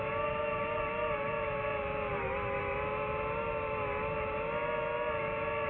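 FPV quadcopter's electric motors and propellers whining steadily in cruise flight, several close pitches running together; the pitch sags briefly about two seconds in as the throttle eases, then settles.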